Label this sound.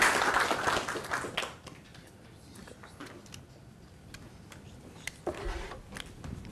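applause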